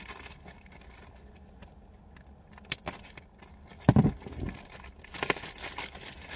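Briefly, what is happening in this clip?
Plastic mailing bag being torn open by hand and a plastic-wrapped package pulled out of it: irregular rustling, crinkling and tearing of plastic.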